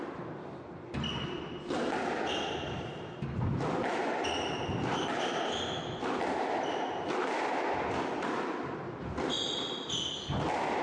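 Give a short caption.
Squash rally.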